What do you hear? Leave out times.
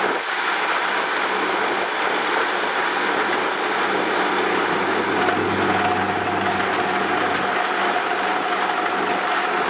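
Truck-mounted borewell drilling rig running while drilling, a steady loud mechanical clatter and rumble over a low hum.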